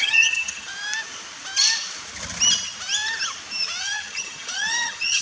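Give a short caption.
Birds calling.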